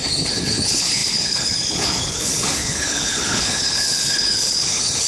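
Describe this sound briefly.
An R62A subway train running into an elevated station: steady rumble and clatter of steel wheels on the rails.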